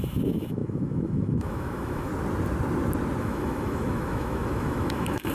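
Wind buffeting the microphone: a gusty low rumble that settles into a steadier rush about one and a half seconds in.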